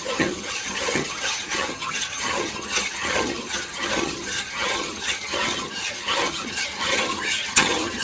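Flat metal spatula scraping and sliding around an aluminium kadai, stirring a thin cornflour and sugar-syrup batter nonstop, with irregular scrapes and a few light clinks against the pan. The constant stirring keeps the cornflour from forming lumps as it starts to thicken.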